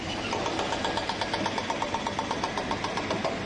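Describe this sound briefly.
Excavator's diesel engine running under load while stone is shifted.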